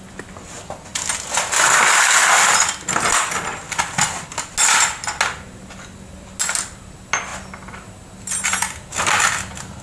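Rustling and rubbing handling noises as a repair patch is pressed and worked onto the glued inside of a tubeless scooter tyre, in irregular bursts, the longest and loudest about one and a half seconds in.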